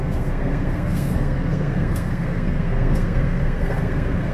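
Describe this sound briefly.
Steady low hum and rumble inside a stationary TTC Toronto Rocket subway car waiting at its terminal station, its ventilation and onboard equipment running.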